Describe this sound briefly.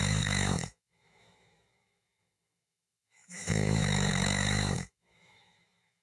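A person snoring in a steady rhythm.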